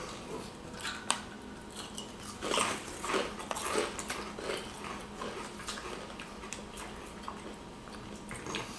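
Wavy, rippled potato chips being bitten and chewed: faint, irregular crunches and small clicks.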